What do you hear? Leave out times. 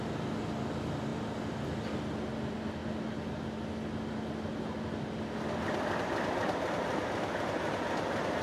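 Class 37 diesel locomotive's English Electric V12 engine running steadily, heard in and around the cab.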